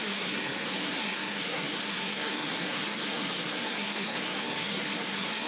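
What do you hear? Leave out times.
Water boiling in a shallow pan on an electric hob: a steady hiss, with a faint steady hum underneath.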